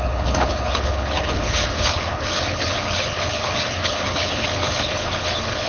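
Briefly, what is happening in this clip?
Gloved hands handling a stopped lathe chuck and a machined steel plate: soft rustling and scratching with a few light clicks, over a faint steady hum.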